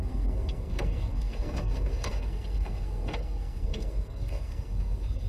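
Scattered clicks and knocks as the plastic fan shroud and mounting hardware are handled and worked into place in a truck's engine bay, about five sharp ones over a steady low rumble.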